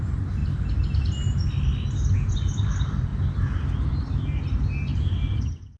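Several birds chirping and trilling over a steady low rumble of outdoor noise. Everything cuts out abruptly just before the end.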